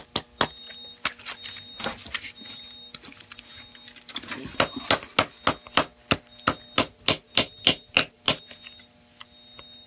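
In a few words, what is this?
hammer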